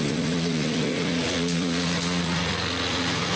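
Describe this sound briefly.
Walk-behind lawn mower's small engine running loud and steady at a constant speed.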